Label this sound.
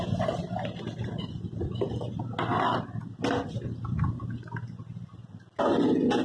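liquid dripping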